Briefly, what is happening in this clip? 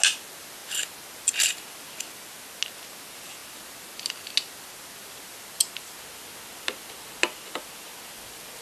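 Close-up clicks, taps and light scrapes of small metal model-engine parts being assembled: a hex key working in small screws and a small electric motor with a gearbox being handled and fitted. The sounds are isolated and sparse, with a few sharp metallic clicks standing out.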